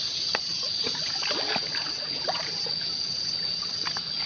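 A steady high-pitched insect drone, with scattered light splashes and small clicks as hands work in shallow muddy water and handle freshwater snails and mussels.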